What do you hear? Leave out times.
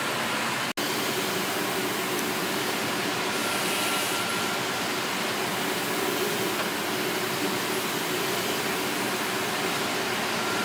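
The 1878 Goddard & Massey beam engine running, giving a steady mechanical hiss and rumble with no clear beat. Three very brief dropouts break it.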